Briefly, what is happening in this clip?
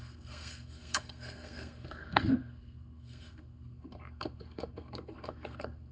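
Rustling, scraping and knocking as a person moves and brushes right against the recording device.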